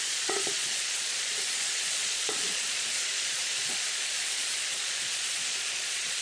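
Pork fillets, celery and kumquats sizzling steadily in sunflower oil in a hot stainless steel frying pan, stirred with a wooden spoon, with a few soft knocks of the spoon.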